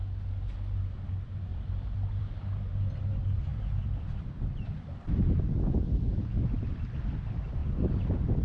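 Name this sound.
wind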